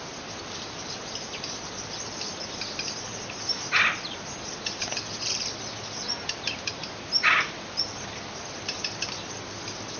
Birds in the Provence
In the countryside near Lourmarin.
Lourmarin, France, 27 September, 16:00